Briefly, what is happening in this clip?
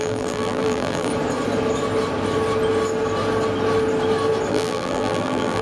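Clay-brick production line machinery running: electric motors, belt conveyors and clay-processing machines give a loud, steady drone with a constant whine.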